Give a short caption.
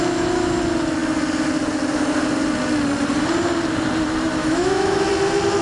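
QAV250 racing quadcopter's brushless motors and propellers whining in flight, heard from on board.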